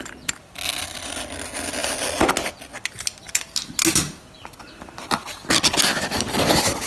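Small cardboard box being opened by hand: scraping and tearing as the lid is worked loose, with a few sharp clicks, the loudest about three and a half seconds in.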